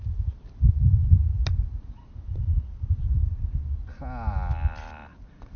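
A single sharp click about one and a half seconds in: a golf wedge striking the ball on a short chip shot, over a steady low rumble of wind on the microphone. About four seconds in, a drawn-out voice-like call lasts about a second.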